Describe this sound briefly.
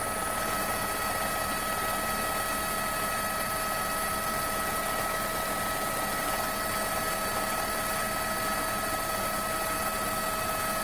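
Helicopter heard from on board, running steadily: a constant low engine and rotor drone under a steady high turbine whine made of several unchanging tones.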